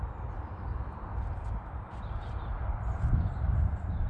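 Outdoor ambience: a low, fluctuating rumble like wind buffeting the microphone, with a few soft footstep thuds about three seconds in as the filmer moves around the bed.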